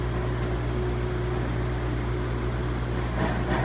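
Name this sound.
machine hum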